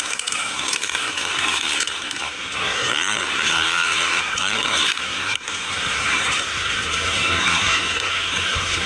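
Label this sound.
dirt bike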